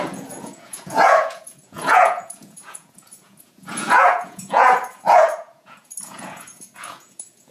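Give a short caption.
Two dogs, one a beagle, play-fighting and barking in short loud bursts.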